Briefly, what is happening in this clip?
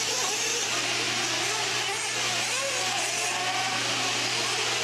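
Several 1/8-scale nitro RC truggies with small two-stroke glow-fuel engines racing together, their high buzzing whine rising and falling in pitch as the throttles open and close.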